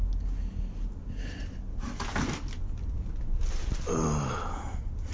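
Knocks and bumps of moving about inside a wooden cabinet, with a cupboard door opening or closing, over a steady low hum. About three and a half seconds in comes a louder short sound that falls in pitch.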